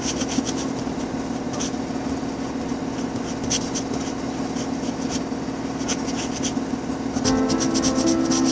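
Graphite pencil scratching on drawing paper in short, irregular strokes, with a quicker run of strokes near the end, as small lines around a sketched mouth are drawn.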